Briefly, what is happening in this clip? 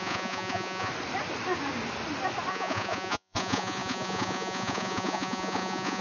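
Steady rush of water from a rocky mountain stream.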